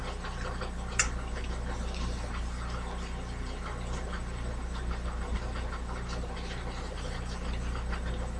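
Soapy wet cloth scrubbing a stovetop: irregular rubbing and scratching strokes, with one sharper click about a second in, over a steady low hum.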